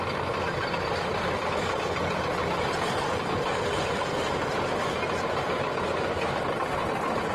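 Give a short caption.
Shantui SD22F crawler bulldozer's diesel engine running under load as it works its blade through snow and gravel.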